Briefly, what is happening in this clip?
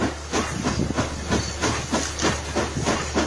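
Steam locomotive hauling a passenger train past.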